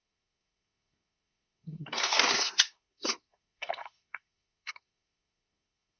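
Desk handling noise: a brief rustle about one and a half seconds in, followed by four short taps or clicks.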